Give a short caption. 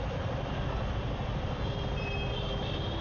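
Vehicle horns honking again and again in stopped traffic.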